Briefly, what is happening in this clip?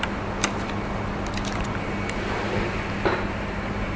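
Computer keyboard keys and mouse clicks: a scattering of sharp, irregular clicks over a faint steady hum.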